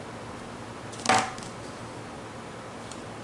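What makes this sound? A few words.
crafting tools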